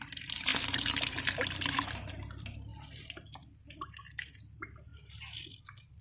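Wet, mashed mahua flowers squeezed by hand over a steel bowl, their juice splashing and dripping back into it. The squelching and pouring is loudest for a second or two near the start, then thins to scattered drips.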